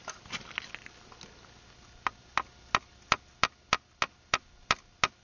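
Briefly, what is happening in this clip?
Hand masonry work on concrete block close by: a quick run of about a dozen sharp, evenly spaced taps.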